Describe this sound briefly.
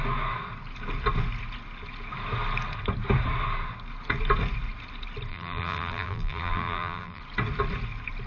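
Single racing scull being rowed at a steady low rate of about 17–18 strokes a minute: water washing along the boat.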